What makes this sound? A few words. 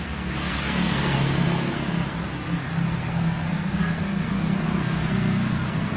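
vehicle engine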